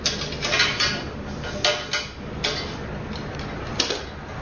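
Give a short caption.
Scattered metallic clinks and clanks as the sections of a garage door opener's metal rail are handled and turned over against the motor unit.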